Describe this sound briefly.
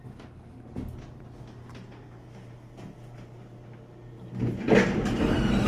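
1970s Armor traction elevator: a low steady hum while the car runs.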